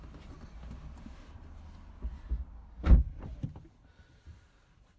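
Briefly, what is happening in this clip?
A few light knocks.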